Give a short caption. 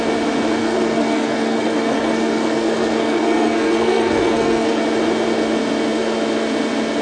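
Electric motor and propeller of a small FPV model airplane running steadily in flight, heard from an onboard microphone, with a steady drone and a slightly wavering pitch over a rush of wind.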